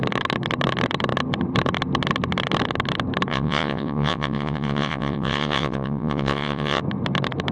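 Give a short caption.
Road-bike riding noise on a bike-mounted action camera.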